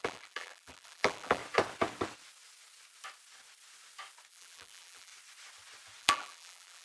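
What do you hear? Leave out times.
A hammer tapping a screwdriver against a pipe-threading die head held in a vise.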